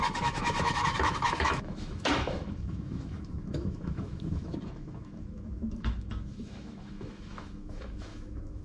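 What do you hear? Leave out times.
Whisking a béchamel in a small saucepan: a metal whisk scraping and rattling against the pan in bursts.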